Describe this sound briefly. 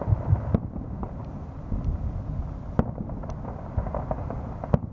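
Aerial fireworks shells bursting in quick succession.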